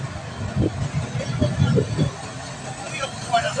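Engine and road noise of a moving vehicle, heard from inside the cab as a steady low rumble with uneven pulses. A man's voice comes in near the end.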